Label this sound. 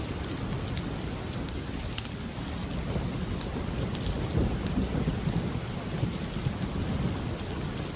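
thunderstorm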